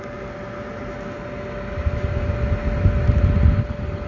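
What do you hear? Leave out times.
Homemade air cooler's 120-volt fan running steadily, pushing air through a long plastic pipe, with a steady whine over the rush of air.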